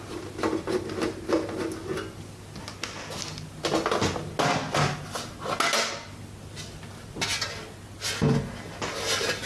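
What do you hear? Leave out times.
LG BD550 Blu-ray player's sheet-metal case being handled as its lid screws are taken out and the cover slid off: a run of small clicks and scrapes, with a few sharper metallic knocks.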